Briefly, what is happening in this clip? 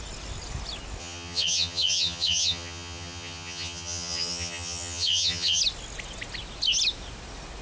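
Male Spanish sparrow singing.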